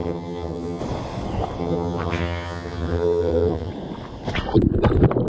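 Whitewater and wind rushing over a GoPro held close to a surfer riding a wave, with a short pitched vocal hoot about three seconds in. Near the end the camera plunges underwater in a loud churn of splashing and the sound goes muffled.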